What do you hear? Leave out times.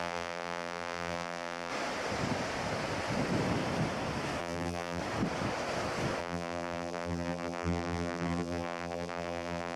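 Ocean surf breaking and washing in steadily.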